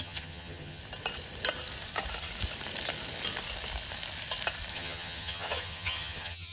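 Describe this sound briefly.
Chopped onions sizzling as they fry in a steel pot on a small camping gas stove, with clicks and taps of stirring.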